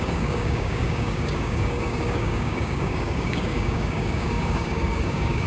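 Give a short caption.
Hydraulic excavator's diesel engine running steadily under load as the boom swings the bucket down into a trench, a continuous low rumble.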